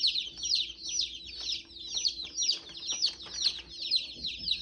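A box of day-old chicks peeping nonstop: many quick, high, downward-sliding peeps overlapping. A few faint clicks and taps come in the middle.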